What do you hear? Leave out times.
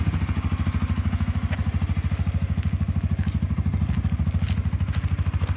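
CF Moto CForce 520L ATV's single-cylinder four-stroke engine idling steadily.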